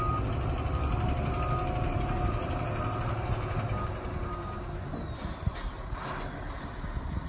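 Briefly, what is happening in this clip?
A 2008 Volvo A25E articulated dump truck's diesel engine running as the truck drives, its pitch rising and falling.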